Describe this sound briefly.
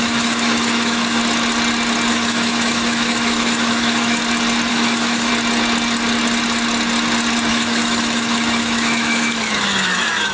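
KitchenAid Classic Plus stand mixer running, its wire whip beating egg whites into meringue: a steady motor hum with a high whine.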